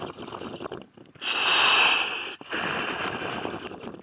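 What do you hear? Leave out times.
Diver breathing through a demand regulator, heard over the diving communication line.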